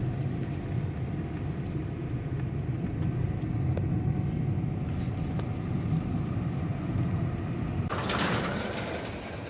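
Car cabin noise while driving: a steady low engine and tyre rumble, with a brief louder rush of noise a little after seven and a half seconds in.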